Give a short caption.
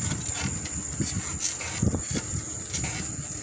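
A steady high-pitched chorus of insects such as crickets, over an uneven low rumble and scattered clicks from the camera moving along the pavement.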